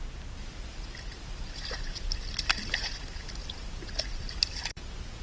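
Water sloshing at a kayak's side over a steady low rumble, with a scatter of small splashes and clicks as a hooked sea robin is handled at the surface. The sound cuts out for an instant near the end.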